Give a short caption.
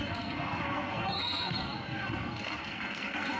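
Basketball being bounced on a hardwood gym floor.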